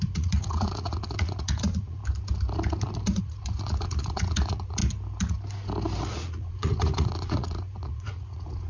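Fingers typing quickly on a low-profile computer keyboard, the key clicks thinning out near the end, over a cat's low steady purr.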